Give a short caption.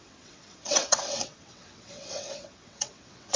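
Handling noise as stiff green plastic mesh netting is pushed down into a blue plastic drum of a barrel filter: irregular short clicks, knocks and scrapes of plastic on plastic.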